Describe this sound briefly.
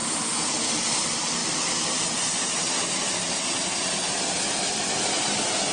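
Balloon inflator fan running steadily as it blows air into the mouth of a small hot-air balloon.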